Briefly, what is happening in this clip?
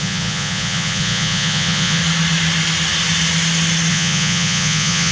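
Boeing 737-800 jet engines running at taxi power.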